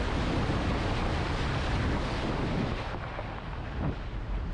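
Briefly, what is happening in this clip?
Toyota Tacoma pickup fording a shallow creek.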